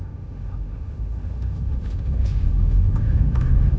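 Car cabin road noise: a low engine and tyre rumble that grows steadily louder as the car pulls away and gathers speed.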